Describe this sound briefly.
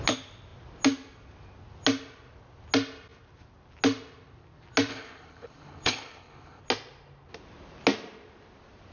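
A hammer driving a wedge into a log end to split it by hand.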